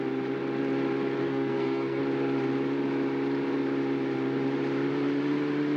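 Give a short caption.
Motorboat engine pulling a loaded tow tube and gaining speed.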